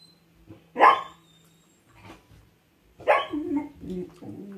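Puppy barking: one sharp bark about a second in, then another bark a little past three seconds followed by a few shorter, lower vocal sounds.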